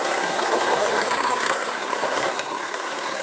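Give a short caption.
Small gauge one live steam locomotive running on track, with a steady hiss of steam and mechanical chatter.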